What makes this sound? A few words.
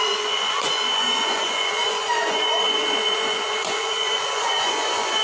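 vacuum cleaner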